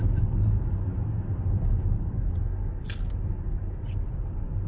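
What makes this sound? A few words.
car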